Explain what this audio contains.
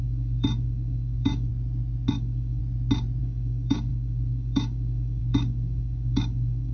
Sound effects > Natural elements and explosions
WATRDrip-Samsung Galaxy Smartphone, CU On Ceramic Plate Nicholas Judy TDC
Water dripping on a ceramic plate.